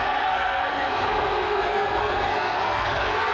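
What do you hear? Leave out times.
Busy indoor arena crowd at a wrestling bout: many overlapping voices and shouts, steady throughout.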